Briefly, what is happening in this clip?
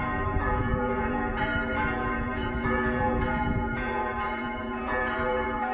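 Full peal of the church's four swinging bells, their strikes overlapping in a continuous ringing clangour.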